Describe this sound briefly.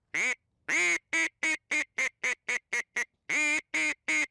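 Mallard-hen-style duck quacking.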